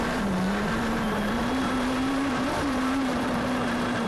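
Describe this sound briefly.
Autocross race car engine running hard.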